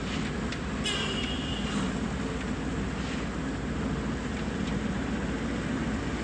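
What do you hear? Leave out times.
Steady engine and road noise of a truck driving along a road, heard from inside the cab. Horns sound several times.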